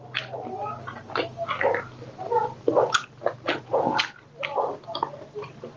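Close-miked chewing and lip-smacking of a person eating pork and rice by hand: irregular wet smacks and clicks from the mouth, over a low steady hum.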